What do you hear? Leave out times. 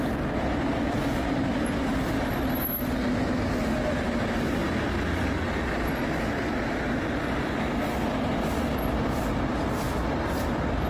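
Busan Metro subway train running: a steady, loud rumble of wheels and running gear, with faint whining tones that slide slowly in pitch.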